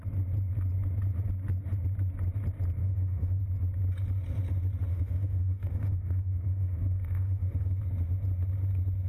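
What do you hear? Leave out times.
Steady, loud low rumble of a bicycle ride picked up through a seat-post-mounted GoPro Hero 2.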